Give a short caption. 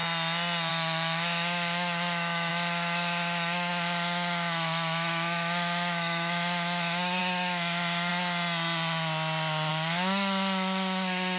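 Ported Husqvarna 550 XP two-stroke chainsaw on a 24-inch bar with 3/8 full-chisel chain.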